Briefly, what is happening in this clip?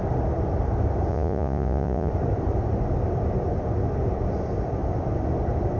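Wind buffeting the microphone: a steady low rumbling noise.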